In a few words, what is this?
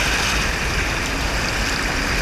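river water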